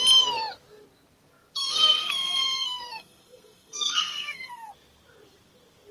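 Kitten meowing three times, high-pitched calls that sink a little in pitch at their ends, the middle one the longest.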